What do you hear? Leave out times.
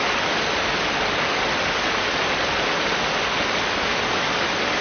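Small cascade of water spilling down a sloped concrete weir into a stream: a steady, even rush of falling water with no change in level.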